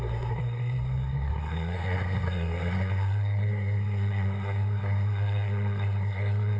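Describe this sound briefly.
ATV engine running hard at high revs.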